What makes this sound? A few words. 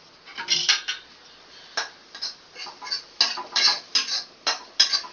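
spatula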